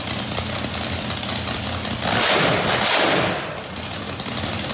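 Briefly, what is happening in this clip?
Methanol-fuelled Chevy V8 monster truck engine starting up and running very loud.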